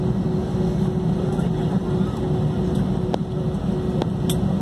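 Jet airliner cabin noise on the ground: a steady low engine rumble with a constant hum, and a few light clicks in the second half.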